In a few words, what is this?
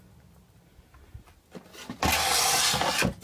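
rustle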